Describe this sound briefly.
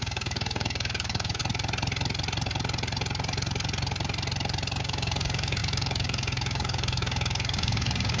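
Light biplane's piston engine being started.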